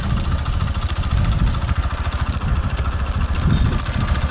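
Motorcycle engine running with a steady, rapid low throb, heard close up from the pillion seat.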